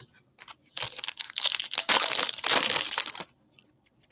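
A trading-card pack wrapper being torn open and crinkled by hand, a dense crackling rustle that starts about a second in and stops about a second before the end.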